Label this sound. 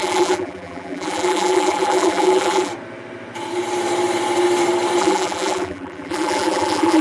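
wood lathe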